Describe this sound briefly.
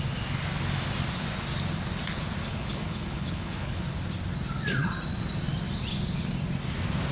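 Outdoor ambience.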